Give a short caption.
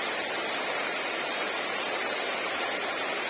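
Steady rain falling, an even, unbroken hiss that does not change in strength. A thin, steady high-pitched tone runs faintly above it.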